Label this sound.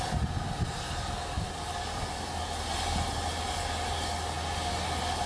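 steam locomotive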